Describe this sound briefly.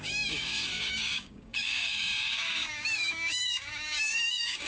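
Pet otters calling.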